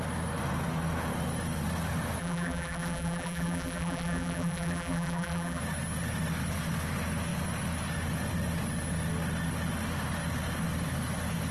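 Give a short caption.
NH90 military helicopter's twin turboshaft engines and rotors running steadily on the ground, a steady high whine over a low hum.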